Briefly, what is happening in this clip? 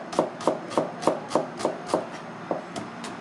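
Chef's knife slicing an onion on a plastic cutting board.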